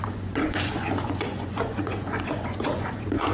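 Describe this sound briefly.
A spoon stirring thick potato batter in a glass bowl, with irregular clicks and taps of the spoon against the glass. The batter is being mixed hard to beat out lumps.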